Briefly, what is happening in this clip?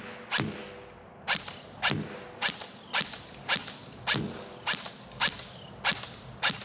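Gameface Ripcord M4 electric airsoft rifle fired shot by shot in semi-auto.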